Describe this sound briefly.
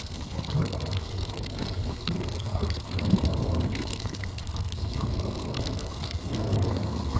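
Underwater ambience picked up by a camera held below the surface: a low, surging rumble of moving water with faint scattered clicks and crackles.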